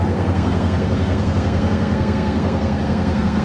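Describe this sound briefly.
The EMD 645 diesel engines of Bessemer & Lake Erie SD38AC locomotives working at low throttle as the train pulls slowly past.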